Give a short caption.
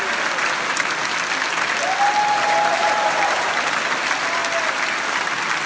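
A concert audience applauding steadily.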